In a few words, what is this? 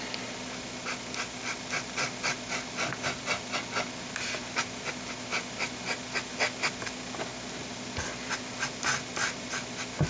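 paintbrush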